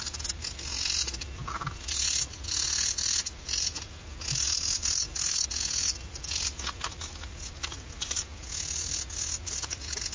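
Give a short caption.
Hands rubbing and working a small piece of leather: repeated short brushing, scraping strokes with scattered light clicks of handling.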